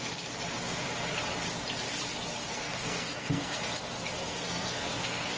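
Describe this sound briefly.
Kitchen faucet running onto a raw beef brisket being rinsed by hand in a stainless steel sink, water splashing off the meat.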